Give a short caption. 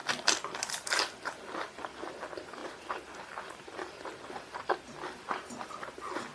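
Close-miked eating: biting into and chewing spicy fried chicken.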